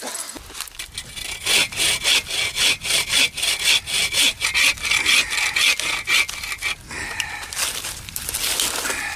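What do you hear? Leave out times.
Folding hand saw cutting through a fallen log.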